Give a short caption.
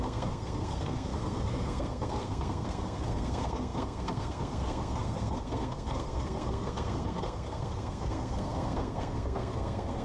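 Narrow-gauge steam locomotive running along the line, heard from its footplate.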